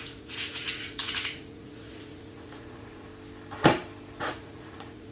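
Light scratchy rustling and tapping, then a sharp knock about three and a half seconds in and a softer one just after, over a steady low hum.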